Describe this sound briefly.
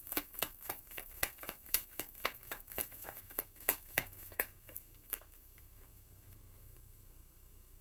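Tarot deck being shuffled by hand.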